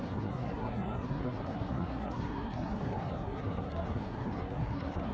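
Muddy floodwater rushing in a violent torrent: a steady, unbroken rushing noise, heaviest in the low range.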